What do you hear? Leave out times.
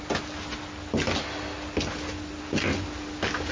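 Boots stepping and shuffling on a concrete floor.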